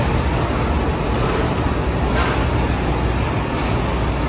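Steady low rumble of idling trucks and loading-dock machinery, with a faint knock about two and a half seconds in.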